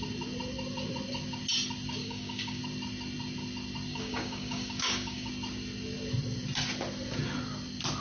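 Metronome ticking faintly and evenly, with two sharp knocks from a bass guitar being handled about one and a half and four and a half seconds in. Near the end, evenly spaced clicks about three a second begin.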